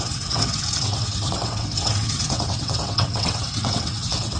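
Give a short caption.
Motor of a battery-powered butterfly cat toy whirring and rattling as it swings the butterfly around on its wire.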